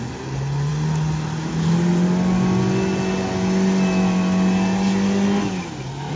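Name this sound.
4x4 engine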